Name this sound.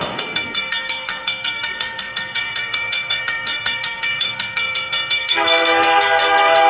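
train horn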